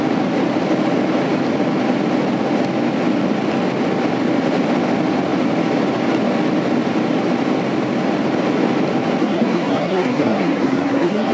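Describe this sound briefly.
Steady cabin noise inside a Boeing 767-300 airliner climbing after takeoff: an even engine and airflow drone heard from a seat over the wing, with a few faint steady tones running through it.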